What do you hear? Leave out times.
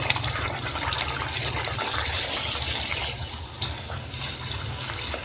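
Spinach puri deep-frying in hot oil in a steel kadhai.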